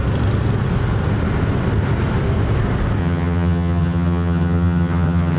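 Steady, loud rumble of passing street traffic with no distinct knocks or voices standing out.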